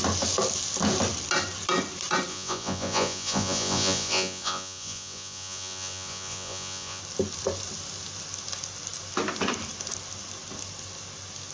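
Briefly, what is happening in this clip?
Diced onions sizzling in hot oil in a metal pot.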